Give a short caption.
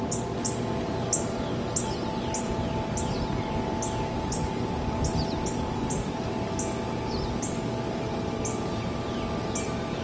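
Large tubular wind chimes ringing, several long tones overlapping and fading in and out.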